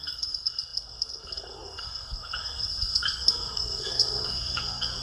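Night chorus of crickets and other insects: a steady high-pitched trill, with short chirping calls from other creatures dotted through it every half second or so.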